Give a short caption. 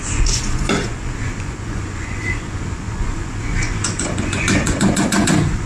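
A metal spoon clinking and scraping against the dish while scooping thick homemade condensed milk into the pan.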